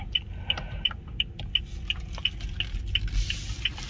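Toyota Fortuner's turn-signal flasher ticking with the hazard lights on: an even run of light, sharp ticks, about three a second.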